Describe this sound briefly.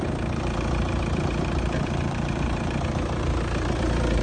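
Audi 80 B4's 1.9 TDI (1Z) four-cylinder turbodiesel engine idling steadily with its diesel clatter.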